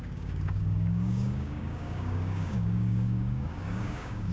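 Edelbrock-supercharged 5.7 L Hemi V8 of a 2012 Ram 1500 accelerating, heard from inside the cab: the revs climb, drop at an upshift a little under three seconds in, then climb again. The driver takes what he hears for a little belt slip on the blower drive.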